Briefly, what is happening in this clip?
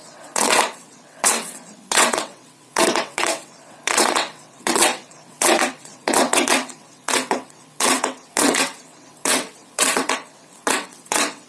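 Corrugated plastic washing-machine drain hose being pushed together and pulled out by hand.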